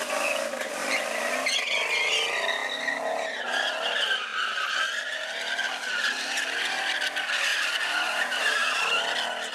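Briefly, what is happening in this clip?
A car doing a burnout donut.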